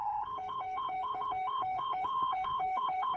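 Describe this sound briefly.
Emergency Alert System tones.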